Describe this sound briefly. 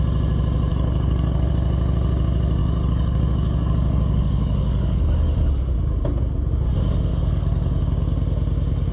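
Harley-Davidson V-twin motorcycle engine running steadily under way, a loud, low, even note.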